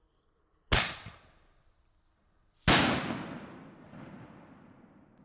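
Consumer artillery shell firework: the lift charge fires from the mortar tube with a sharp bang about half a second in, then the shell bursts overhead about two seconds later with a louder, very loud report that echoes and fades over a few seconds.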